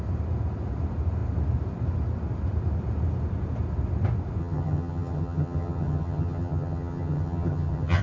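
Steady low rumble and rush of an airliner cabin in flight: engine and airflow noise heard from a passenger seat as the plane climbs out shortly after takeoff. A brief clatter of clicks about eight seconds in.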